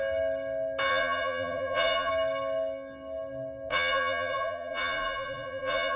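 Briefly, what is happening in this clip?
Church bells ringing: struck strokes that ring on and fade.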